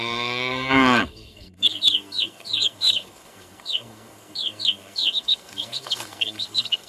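A cow mooing, one long low call that drops in pitch and stops about a second in. Then baby chicks peeping: a rapid, irregular run of high, downward-sliding cheeps.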